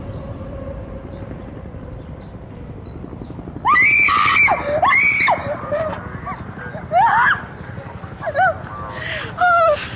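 A woman screaming in anguish. After a few quiet seconds come five separate cries that rise and fall in pitch, the first two the longest.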